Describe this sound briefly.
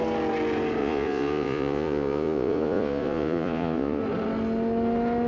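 Several historic 1960s–70s sports-prototype and GT racing cars accelerating away, loud engine notes from overlapping cars climbing in pitch and dropping back at each upshift, one car after another.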